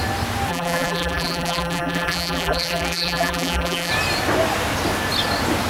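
Birds chirping: many short, high, hooked calls scattered through, with a short steady whistled note repeating every second or so over a constant low outdoor background.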